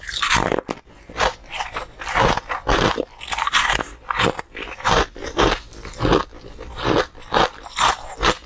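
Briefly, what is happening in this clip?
Frozen ice cubes bitten and chewed close to the microphone: dense, irregular crunching of ice breaking between the teeth.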